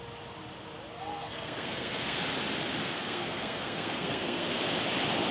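Surf washing up on a sandy beach, a steady rush that swells about a second in, with wind buffeting the microphone. A short rising-then-falling tone sounds once near the start.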